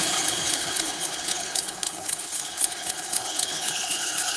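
A steady hissing ambience with a few faint held tones and many small scattered clicks and ticks.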